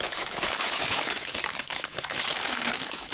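Paper rustling and crinkling loudly as tissue paper and paper bread bags are handled inside a paper shopping bag, with a few short pauses.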